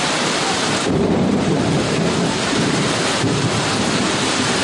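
Heavy rain falling steadily. About a second in, a rumble of thunder breaks in and rolls for two to three seconds before fading back into the rain.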